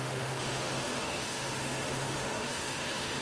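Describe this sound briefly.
Claas Jaguar 960 forage harvester chopping maize: the steady drone of its engine and chopper, with the tractor pulling the trailer alongside.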